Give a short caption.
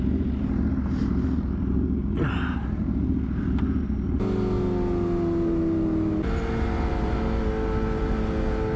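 BMW S1000RR's inline-four engine running steadily under way.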